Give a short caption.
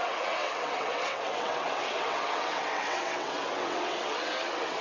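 A field of 360 winged sprint cars racing on a dirt oval, their V8 engines running loud and continuous as the pack circulates, many engine pitches rising and falling over one another.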